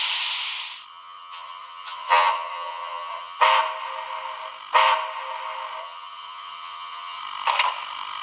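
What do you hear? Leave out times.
Sound decoder of an HO scale 2-6-6-2 steam locomotive model, heard through its small on-board speaker.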